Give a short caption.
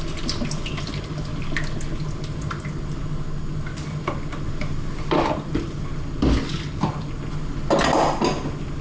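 Chicken mince filling with freshly added stock in a frying pan, bubbling faintly while a wooden spoon stirs and scrapes through it. Several sharp knocks and clinks stand out.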